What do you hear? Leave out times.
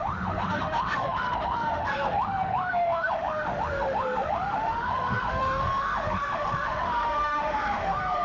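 Fire engine sirens sounding on the move.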